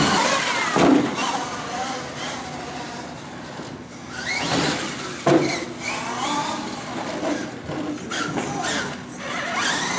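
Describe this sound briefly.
A radio-controlled monster truck's motor whining, rising and falling as it is throttled, broken by several sharp thuds and clatters as the truck lands jumps and flips on the carpeted track.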